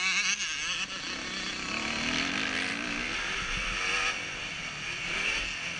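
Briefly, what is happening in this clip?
Motocross bike engine revving hard and backing off over and over as it is ridden around a dirt track, heard from a helmet camera with wind noise on the microphone.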